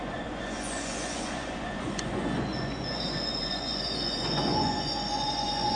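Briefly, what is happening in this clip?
GB Railfreight Class 66 diesel locomotive hauling a freight train of box wagons past at speed: its diesel engine running under a steady wheel squeal.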